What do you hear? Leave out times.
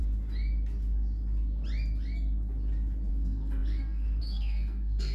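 Canary nestlings begging to be fed: a dense, continuous stream of short, high, rapid cheeps over a steady low hum.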